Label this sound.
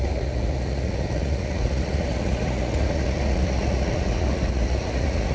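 motorcycle engine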